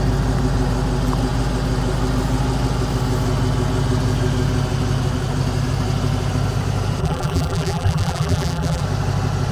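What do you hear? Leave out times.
1988 Ford Mustang GT's 5.0-litre V8 idling steadily, a low even hum.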